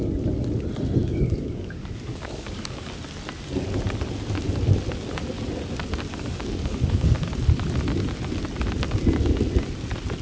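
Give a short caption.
Rain falling on a lake.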